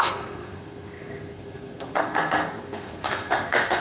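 A spoon knocks sharply once against a plastic funnel, then scrapes and taps against it in a quick irregular run from about halfway through, as baking powder is worked through the funnel into a balloon.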